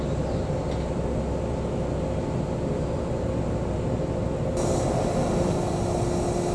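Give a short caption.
Shinano Railway 115 series three-car electric train moving slowly along a station platform, with a steady hum of several tones from the train.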